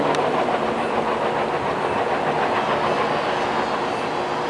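CSX diesel locomotives running, a steady engine drone with their wheels rolling over the rails.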